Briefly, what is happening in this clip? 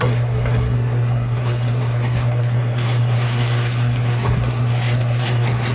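Pot of pasta at a rolling boil and a pan of cream sauce simmering on a gas stove, a steady bubbling over a constant low hum, with a few light clicks.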